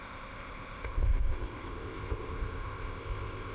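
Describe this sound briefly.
Parasail tow boat's engine running under load. Its note steps up and down several times as the throttle is eased and opened again, over a rush of wind and hull noise, with a few sharp knocks.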